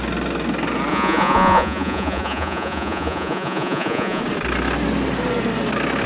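Small motor of a homemade toy tractor running steadily. About a second in, a loud pitched call rises and breaks off sharply just before two seconds, and fainter pitched calls follow later.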